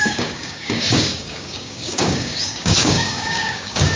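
Footsteps thumping on the deck of a hanging footbridge, a few irregular knocks about a second apart.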